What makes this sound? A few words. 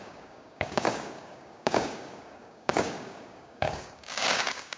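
fireworks cake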